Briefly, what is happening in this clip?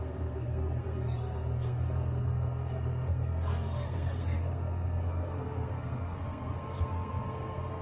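Tram running along its tracks: a steady low rumble.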